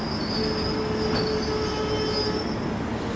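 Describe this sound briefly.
Railway wheels squealing on the rails: several steady high-pitched tones over a continuous rumble of rail noise.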